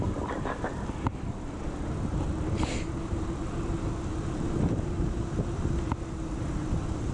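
Riding noise of a mountain bike on stone paving, picked up by a chest-mounted action camera: a steady low rumble of wind and tyres with a steady hum through most of it. A few sharp clicks and knocks come from the bike, and there is a brief hiss about two and a half seconds in.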